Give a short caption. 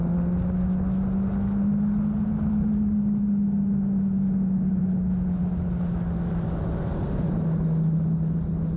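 Engine running at highway cruising speed, its note drifting slowly up and down, with wind rushing over the microphone.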